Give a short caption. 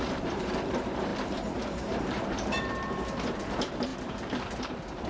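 Electric tram running along street track, heard from the front of the car.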